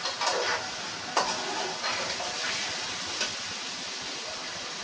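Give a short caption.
Fried chicken pieces sizzling in oily masala in an aluminium kadai, with a steady hiss.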